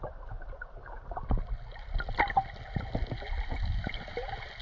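Water splashing and lapping: many small, irregular splashes over a low rumble.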